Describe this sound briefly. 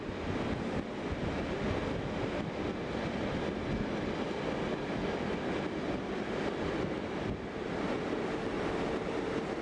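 Deutsche Bahn ICE high-speed train rolling slowly past along a platform.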